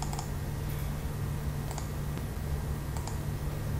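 Computer mouse clicking: a quick cluster of clicks at the start, then single clicks about once a second. A low steady hum runs underneath.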